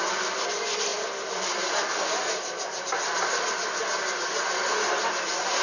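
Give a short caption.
Fingers scrubbing shampoo lather through hair and over the scalp close to the microphone: a steady rubbing sound made of quick, repeated strokes.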